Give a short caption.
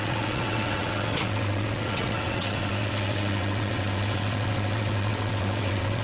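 Diesel engine of a JCB 3DX backhoe loader running steadily with a deep hum as the backhoe digs and loads soil, with a few faint knocks.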